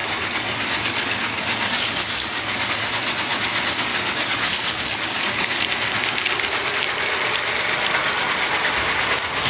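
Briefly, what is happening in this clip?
Miniature homemade wheat thresher running steadily as wheat stalks are fed into its spinning drum: a dense, even rattle over a low motor hum.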